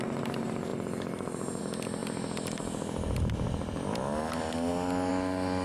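Engine of a yellow Cub-style RC model airplane running steadily as the plane flies low past. Its pitch climbs about halfway through and then holds higher.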